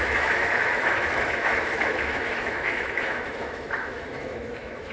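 Audience applauding, the clapping fading away over a few seconds.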